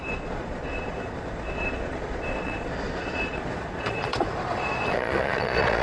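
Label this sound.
forklift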